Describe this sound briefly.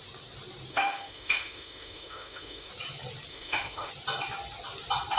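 Mawa-stuffed pidikiya (gujiya) deep-frying in hot oil in a kadhai: a steady sizzle.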